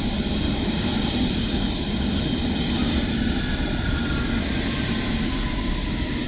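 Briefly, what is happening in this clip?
London Underground S8 Stock train rolling into the platform with a steady rumble, braking to a stop.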